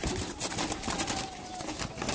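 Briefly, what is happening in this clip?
Irregular knocking and clattering at a wire-mesh pigeon cage while a hand reaches in among the birds.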